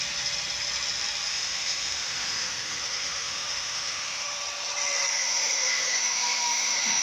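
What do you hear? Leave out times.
Angle grinder with a cut-off disc cutting through steel rebar, a steady high-pitched whine.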